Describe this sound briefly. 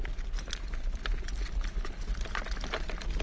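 A mountain bike rolling over a stony track: many quick clicks and rattles from tyres and frame, over a steady low rumble of wind on the microphone.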